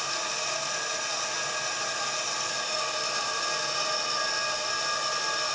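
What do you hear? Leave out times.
2001 Bauer high-pressure air compressor running steadily: a loud, even machine whine over a hiss, with several held tones.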